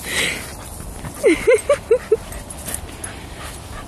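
Dog giving a quick run of five short, high-pitched play barks about one and a half seconds in, the first one sliding down in pitch and the rest clipped and shorter.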